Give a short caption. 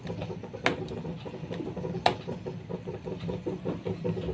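Fingers stirring and dipping a raw banana slice in thick gram-flour batter in a steel bowl: soft, wet squelching that keeps up throughout.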